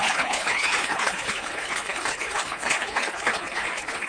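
A crowd applauding, dense clapping throughout, with a faint rising call from the crowd about a second in.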